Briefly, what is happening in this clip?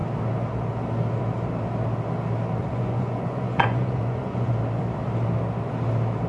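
Steady hum of a running window air conditioner.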